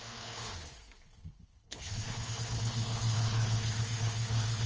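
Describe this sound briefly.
Small electric motors of an S107H coaxial toy RC helicopter, run from a 6 V supply, spin its rotors with a steady whirring hum and a pulsing beat.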